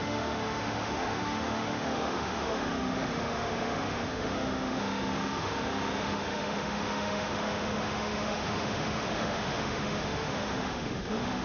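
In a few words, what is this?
race truck engine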